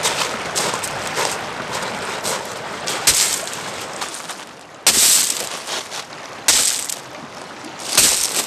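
Footsteps crunching on beach shingle, then heavy rocks dropped one after another onto the pebbles and against other rocks: four hard thuds in the second half, each landing with a brief rattle of gravel. Lapping waves sit underneath.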